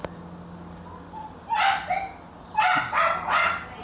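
A dog barking, a single bark about two seconds in and then three more in quick succession, over a faint steady hum. A single click is heard right at the start.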